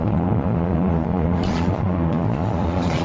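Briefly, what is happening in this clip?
Steady low background hum.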